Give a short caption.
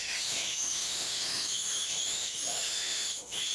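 Native piglets squealing, with a few short grunts, over a steady high-pitched hiss.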